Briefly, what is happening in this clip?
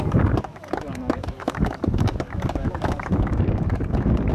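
Overlapping chatter of rugby players' voices, with many short, sharp slaps throughout from hands meeting as the players shake hands down the line.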